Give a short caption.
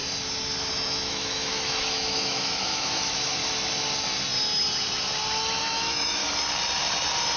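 A CopterX 450SE electric RC helicopter flying, with a steady whine from its motor and rotor that wavers in pitch with throttle.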